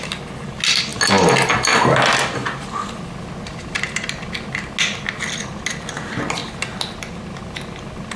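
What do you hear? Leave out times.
Plastic LEGO pieces clicking and rattling as parts are pressed onto a small brick-built submarine and it is turned in the hands, with irregular sharp clicks.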